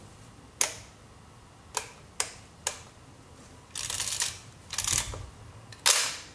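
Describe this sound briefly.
Kiev-19 35 mm SLR camera and its Kalimar zoom lens being worked by hand: a series of sharp mechanical clicks mixed with several short rasping strokes, about fifteen in all.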